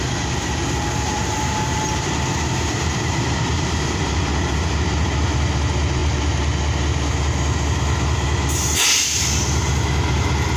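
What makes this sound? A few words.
diesel locomotive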